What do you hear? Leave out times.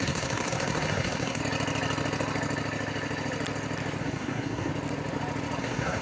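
A small engine runs steadily with an even, rapid throb.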